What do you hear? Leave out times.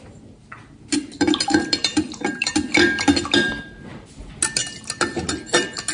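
A spoon stirring and clinking quickly against the sides of cups.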